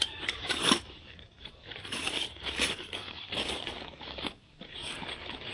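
Foil ready-meal pouch crinkling and crackling in the hands while it is torn open along the top, with many short sharp snaps of the stiff packaging.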